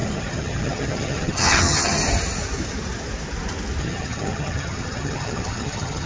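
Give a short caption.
City street traffic: buses and cars running in slow traffic.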